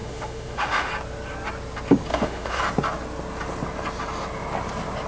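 Solar panel cable being fed by hand through the mesh grille of an RV refrigerator roof vent: soft rustling and scraping with a couple of small knocks, over a faint steady hum.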